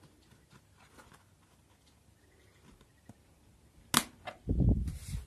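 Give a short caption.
Scattered sharp clicks and knocks of hands handling a plastic bottle cap, a plastic tray and a thin metal rod.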